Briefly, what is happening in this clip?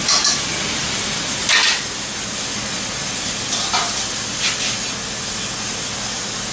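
Chilies, tomatoes, shallots and garlic sizzling in hot oil in a clay pan, a steady hiss. A few sharp clicks and knocks come through it.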